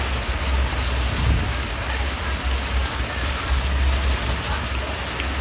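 Drumstick pieces with onion and tomato sizzling steadily in hot oil in a kadai as they are stirred with a steel spatula, frying so the drumsticks soften. A low hum runs underneath.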